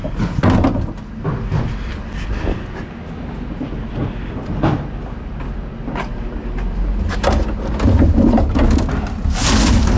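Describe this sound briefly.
Plastic wheelie bin being grabbed and wheeled along a concrete path: repeated sharp knocks and clatter of the lid and body over a continuous low rumble of its wheels on the paving.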